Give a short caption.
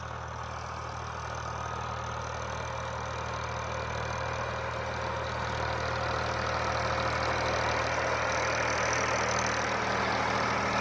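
Indo Farm 3048 DI tractor's diesel engine running steadily under load while pulling a field implement, growing louder as it comes closer. It moves slowly, which the mechanic takes as a sign that the tractor cannot pull the implement.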